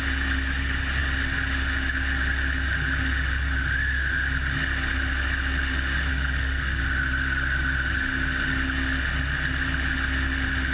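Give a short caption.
De Havilland Tiger Moth's inverted four-cylinder engine and propeller running steadily in cruising flight, with wind rushing over the wing-mounted microphone.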